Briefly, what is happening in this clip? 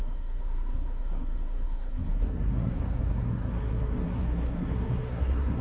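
City bus running, heard from inside the cabin at the rear seat: steady engine and road rumble.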